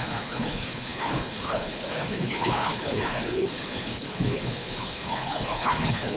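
Pool-hall room tone: a steady, thin, high-pitched hiss-like whine with faint, indistinct voices murmuring in the background.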